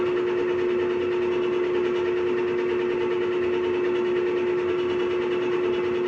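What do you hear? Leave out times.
Clausing Metosa engine lathe running with its spindle turning: a steady, even-pitched whine from the geared headstock and drive motor.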